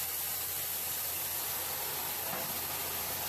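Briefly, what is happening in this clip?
Coin-operated rice polishing machine running steadily as it mills brown rice to white, a constant motor hum under a steady hiss while the polished rice pours out of the chute.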